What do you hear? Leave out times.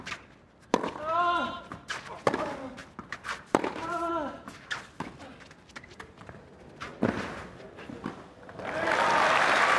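Tennis rallies on a clay court.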